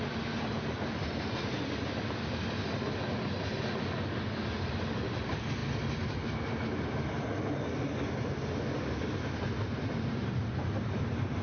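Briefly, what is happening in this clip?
A CN freight train's cars rolling past at close range: a steady rumble of steel wheels on rail with a constant run of clicks.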